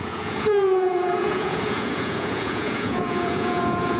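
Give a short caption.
Train horns and passing trains.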